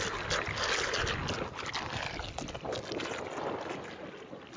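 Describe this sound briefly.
Gusty wind buffeting the microphone over choppy water.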